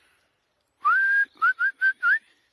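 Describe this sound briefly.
A person whistling to call a dog.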